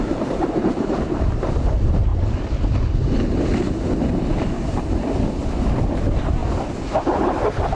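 Wind buffeting the microphone of a camera carried by a snowboarder riding downhill, with the board sliding and scraping over packed snow underneath. The noise is loud and steady throughout.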